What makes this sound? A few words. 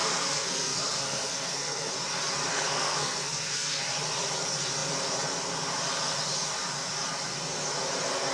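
jet engine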